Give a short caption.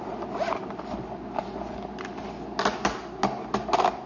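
Makeup being handled in and out of a makeup bag: irregular clicks, taps and short scrapes of small cases and containers, with a zip-like rasp among them.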